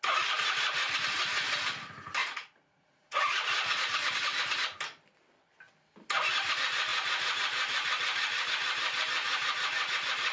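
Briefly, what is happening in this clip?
The 1996 Rexy 50 scooter's two-stroke engine, running for the first time after 13 years in storage.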